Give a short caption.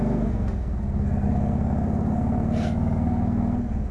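Harley-Davidson Road King Classic's V-twin engine and exhaust running on the move.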